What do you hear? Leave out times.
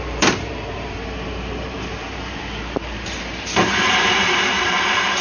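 LIRR M9 railcar toilet.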